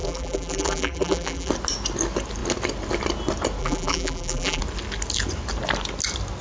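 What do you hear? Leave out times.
Close-miked eating: biting into and chewing a slice of fresh peach, with wet mouth smacks and scattered sharp clicks throughout.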